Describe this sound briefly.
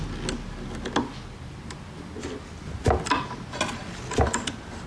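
Wooden tiered art box being handled: scattered light wooden knocks and clicks from its trays, frame and brass handle fittings.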